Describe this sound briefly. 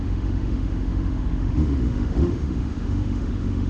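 Honda Hornet's inline-four motorcycle engine running at low, steady revs.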